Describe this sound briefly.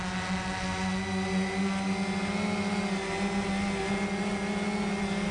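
Cheerson CX-20 quadcopter's four brushless motors and propellers whining steadily, heard from the camera mounted on the drone itself.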